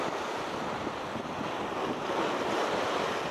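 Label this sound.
surf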